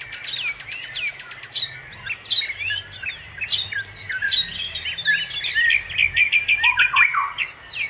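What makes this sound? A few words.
bird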